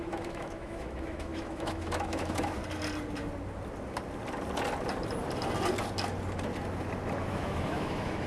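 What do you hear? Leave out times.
City street traffic heard from a moving bicycle: a steady low rumble of passing vehicles, with scattered clicks and knocks throughout.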